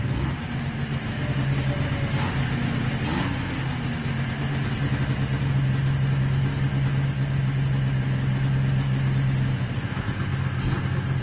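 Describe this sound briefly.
Two-stroke snowmobile engine idling steadily after a cold start.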